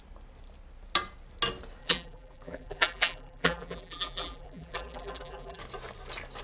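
Metal utensils clinking sharply against a stainless steel pot about six times, then, from about four and a half seconds in, a wire whisk stirring and scraping around the pot of thick soup.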